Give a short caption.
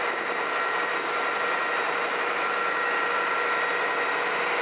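Fire-service vehicles and equipment running at a fire: a steady engine drone with several constant high whining tones over it.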